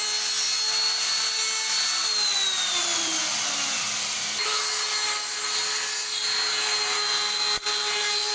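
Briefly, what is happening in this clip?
Handheld electric router motor running with a steady high whine.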